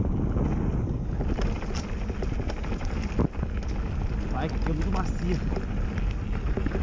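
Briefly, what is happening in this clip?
Mountain bike ridden fast down a dirt singletrack: tyres rumbling over the ground, with sharp knocks and rattles from the bike over bumps.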